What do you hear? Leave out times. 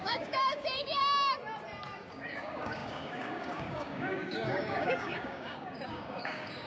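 Basketball being dribbled on a hardwood gym floor, with sharp repeated bounces echoing in the hall, over the chatter of spectators' voices.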